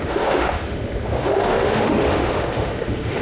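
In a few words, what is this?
ocean waves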